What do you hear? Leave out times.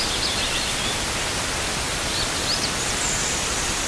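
Steady low background hiss.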